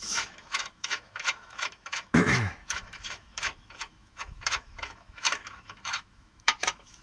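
Ratchet wrench clicking in irregular runs as a seat-belt mechanism bolt is undone, with two louder knocks: one about two seconds in and one near the end.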